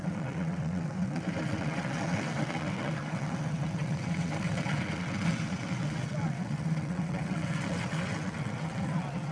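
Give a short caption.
A steady, loud low rumble with indistinct voices mixed in.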